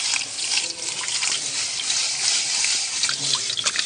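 Water poured in a thin, steady stream into an aluminium bowl, splashing onto sugar and a hand swirling through it, with small drips and splashes.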